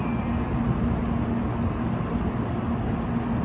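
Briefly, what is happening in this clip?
N700-series Shinkansen standing at the platform with its onboard equipment running: a steady mechanical hum with a constant low drone and no change in pitch.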